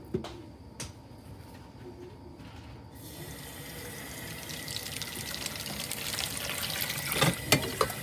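Kitchen tap turned on about two and a half seconds in, water running into a glass electric kettle to fill it, with a steady hiss that grows louder. A few sharp knocks come at the start and again near the end.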